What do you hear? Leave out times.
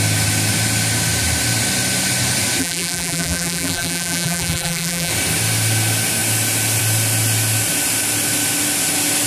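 Doosan 700XLY CNC lathe turning a large metal workpiece under flood coolant: a steady spray hiss over the running machine, with a faint steady tone.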